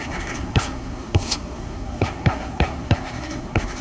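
Stylus tapping and scratching on an iPad's glass screen while handwriting: about eight sharp, irregular taps as strokes begin, with faint scraping between them.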